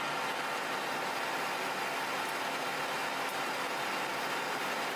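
Colchester lathe running under power while a carbide tool takes a turning cut along a steel bar: a steady machine hum with the noise of the cut, unchanging throughout.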